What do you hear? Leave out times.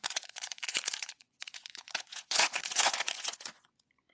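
Foil wrapper of a trading-card pack crinkling as it is handled and opened by hand.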